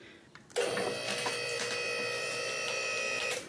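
QuickJack portable lift's electric hydraulic power unit running as the lift raises the car: a steady motor-and-pump whine that starts about half a second in and cuts off just before the end.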